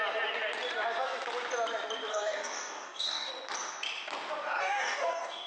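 A basketball bouncing on a wooden gym floor, with repeated sharp thuds, short high sneaker squeaks and players calling out to each other.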